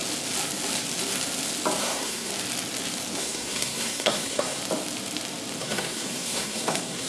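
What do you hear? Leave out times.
Sliced onions with crushed garlic and ginger sizzling in hot oil in a pot, sautéed until browned, while a wooden spatula stirs them, scraping and knocking against the pot.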